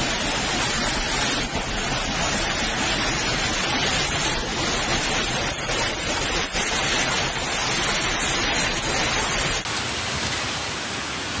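Hurricane wind and driving rain, a steady loud rushing noise; the sound changes about nine and a half seconds in, with less low rumble.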